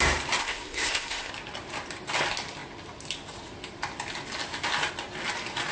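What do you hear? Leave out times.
Paper and sticky tape being handled.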